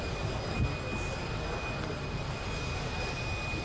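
Steady background hum with a faint, thin high-pitched whine running under it, and one soft low thump about a second in.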